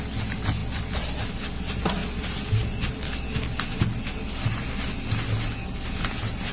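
Soft, irregular dabbing and patting of a wad of tissue on a melamine plate as a glued paper picture is pressed down, with faint scattered ticks over a low steady background hum.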